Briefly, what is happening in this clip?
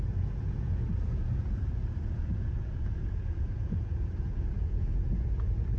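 Steady low rumble of a car driving on a rain-soaked road, heard from inside the cabin, with the hiss of tyres on water and rain on the car.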